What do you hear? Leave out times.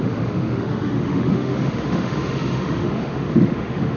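Steady engine and road noise heard from inside a slowly moving car.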